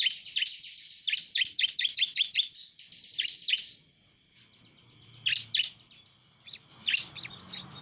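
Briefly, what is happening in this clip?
Bar-winged prinia (ciblek) singing vigorously: bursts of rapid, sharp high chirps run together into quick trills, with spaced single notes between the bursts.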